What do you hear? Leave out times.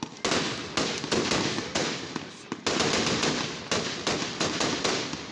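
Ruggieri professional fireworks display.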